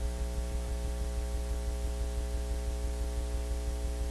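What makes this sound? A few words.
mains hum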